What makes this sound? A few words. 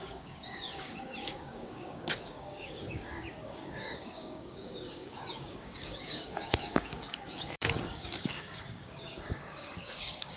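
birds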